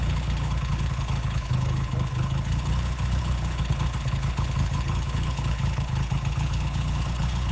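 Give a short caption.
BSA Gold Star motorcycle engine idling steadily, with a deep exhaust note.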